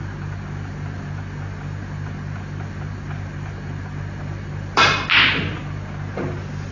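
Snooker shot: the cue tip strikes the cue ball, then about a third of a second later the cue ball clicks sharply into a red, the loudest sound. A faint knock follows about a second later as the red reaches the corner pocket.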